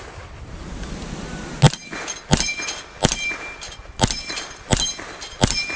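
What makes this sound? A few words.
pistol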